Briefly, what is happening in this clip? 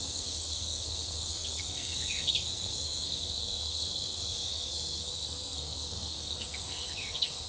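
Steady high-pitched chorus of insects.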